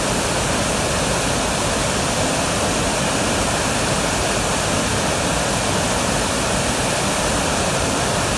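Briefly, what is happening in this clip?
Large waterfall in flood, a wide fall of muddy brown water crashing onto rocks: loud, steady rushing water with no let-up.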